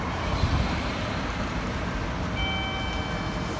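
EF66 electric locomotive hauling a container freight train as it approaches, with a steady low rumble. About two and a half seconds in, faint steady high tones ring for about a second.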